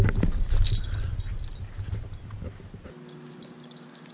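Low rumble and thumps from a moving handheld camera, with footfalls on dry grass, fading over about three seconds, then a faint steady hum.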